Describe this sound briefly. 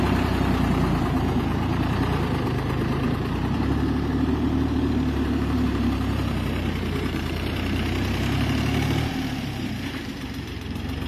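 Champ MS4340 4×4 tractor's diesel engine running as it is driven about, its pitch rising and falling with the throttle.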